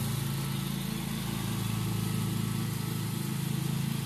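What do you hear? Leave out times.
Commercial walk-behind lawn mower engine running steadily under mowing load, with a slight rise and fall in pitch.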